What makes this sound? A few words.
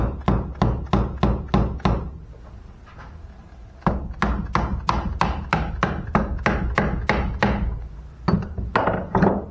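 mallet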